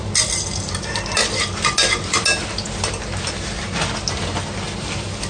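A steel spoon clinking and scraping against the inside of an aluminium pressure cooker as whole black peppercorns are stirred into melted ghee. A cluster of sharp clinks falls between about a half and three seconds in.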